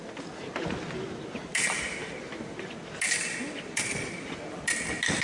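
Steel foil blades clashing: about five sharp metallic clicks, each with a brief ring, coming in quick exchanges over three or four seconds.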